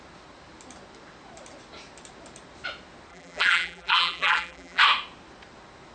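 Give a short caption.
A dog barking in short sharp barks.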